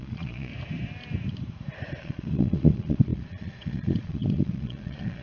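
Low, gusty rumble of wind buffeting the microphone in uneven swells, with a few faint animal calls in the distance.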